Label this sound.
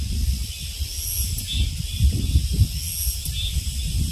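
insects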